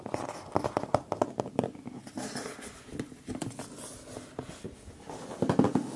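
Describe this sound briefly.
Fingers scratching, rubbing and tapping on a cardboard box.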